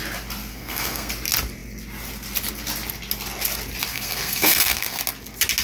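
Plastic protective film being peeled off a new dishwasher's stainless steel panel, crinkling and crackling as it comes away and is handled. There is a louder stretch near the end with a quick run of sharp crackles.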